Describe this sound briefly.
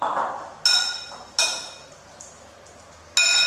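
Metal spoon clinking and scraping against a ceramic bowl while stirring food.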